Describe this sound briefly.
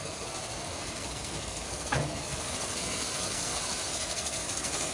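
WashTec EasyWash rollover car wash at work, its green foam brushes spinning and washing over the car as the gantry drives along its rails, making a steady wash of noise.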